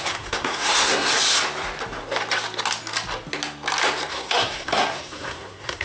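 A small cardboard box from an advent calendar being opened and handled: a rustling scrape of card about half a second in, then many light clicks and taps of fingers on the box.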